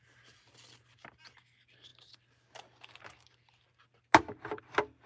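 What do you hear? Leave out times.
Manual die-cutting machine working a die and cutting-plate sandwich through its rollers: soft clicks and rustling.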